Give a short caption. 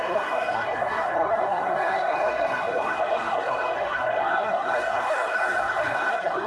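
Several vehicle sirens in yelp mode, overlapping in fast rising-and-falling wails, over steady held tones.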